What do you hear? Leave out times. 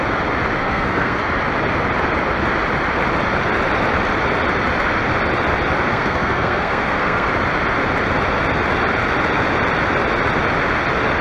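Steady, loud rush of airflow over the onboard camera of a small model aircraft in flight, with a faint high whine that slowly rises and falls in pitch.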